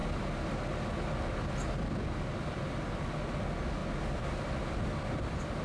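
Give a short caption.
Steady running noise of a dredge ship under way: a low engine drone mixed with the rush of the churning propeller wake, unbroken throughout.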